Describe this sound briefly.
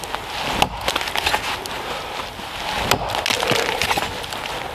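Rinaldi Calabria axe chopping into a small standing tree.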